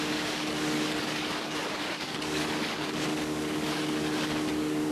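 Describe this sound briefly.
Motorboat engine running steadily under way, with water rushing past and wind buffeting the microphone.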